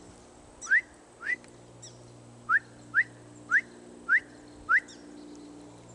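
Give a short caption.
Seven short, sharp whistles, each sliding upward in pitch, loud and close.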